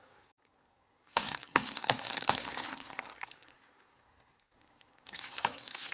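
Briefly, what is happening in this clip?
A car tyre rolling slowly over small brittle and soft objects and crushing them: about five short bursts of crunching and crackling, each with sharp cracks and pops, separated by dead silence. The objects include a block of candy-coated chocolates, gel water beads and plastic toys.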